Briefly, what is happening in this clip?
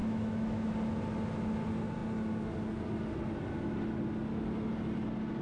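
Outboard engines of a center-console fishing boat running steadily at cruising speed, a constant drone with water rushing along the hull and wind.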